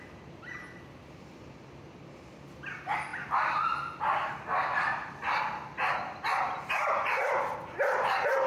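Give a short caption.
A dog gives a couple of short high whines.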